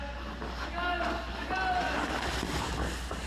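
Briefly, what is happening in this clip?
Ice hockey play heard from the goal: skate blades scraping the ice, stick and puck knocks, and players shouting.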